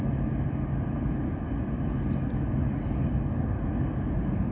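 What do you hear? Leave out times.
Steady low drone of a lake freighter's diesel machinery across the harbour.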